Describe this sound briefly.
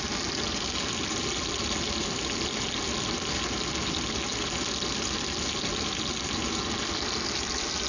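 Pink snapper fillets sizzling in a hot frying pan over a portable gas canister stove.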